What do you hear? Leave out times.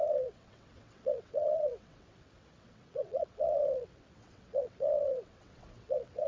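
Spotted dove cooing.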